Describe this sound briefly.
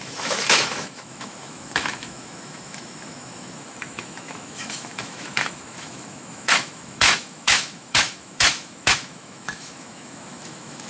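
Irregular sharp cracks and knocks of bamboo being split and worked by hand.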